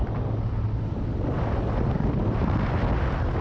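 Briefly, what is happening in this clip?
Heavy wind rushing over the microphone of a moving motorcycle, with the 2015 Yamaha FZ6R's inline-four engine running steadily underneath.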